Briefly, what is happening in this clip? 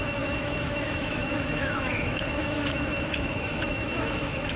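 Steady background drone of insects in a few high, thin, unchanging tones over an even noise.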